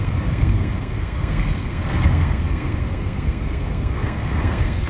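Wind buffeting the camera microphone: a steady low rumble with a faint hiss above it.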